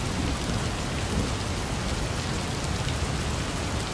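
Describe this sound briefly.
Heavy rain falling steadily.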